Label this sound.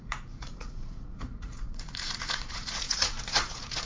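card pack wrapper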